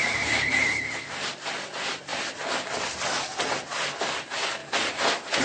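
Stiff plastic-bristled push broom scrubbing a wet, soapy rug in quick back-and-forth strokes, a rhythmic swishing rub about three times a second.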